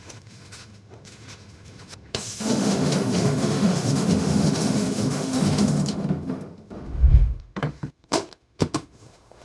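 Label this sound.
water tap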